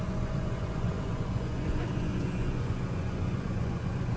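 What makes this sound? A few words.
backhoe engine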